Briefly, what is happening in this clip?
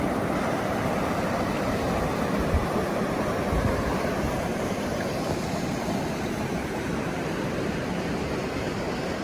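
Creek water rushing over a small rock waterfall and shallow riffles: a steady, even rush.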